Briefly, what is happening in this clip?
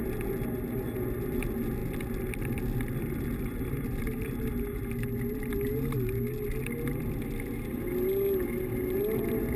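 Steady ride noise from a Xiaomi M365 Pro electric scooter rolling along: a dense low rumble with a thin whine that wanders up and down in pitch.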